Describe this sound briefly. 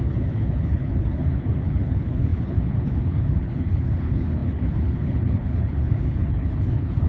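Cabin noise of a Boeing 787 descending on approach, heard from a window seat beside its GE GEnx engine. A steady low rumble of engine and airflow carries a faint thin whine on top.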